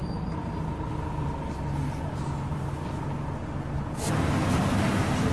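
A single-deck bus's diesel engine heard from inside the cabin, running steadily as the bus drives along. About three and a half seconds in, a louder rushing hiss comes in for a couple of seconds.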